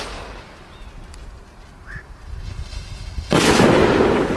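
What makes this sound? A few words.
firework rocket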